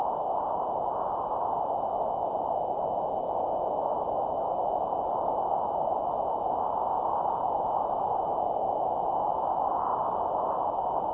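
A steady, muffled rushing noise with no clear events in it, and faint thin high tones held throughout.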